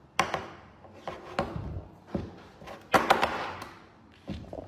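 Vegetable peeler scraping skin off a cucumber in about five separate short strokes, each starting sharply, the loudest about three seconds in.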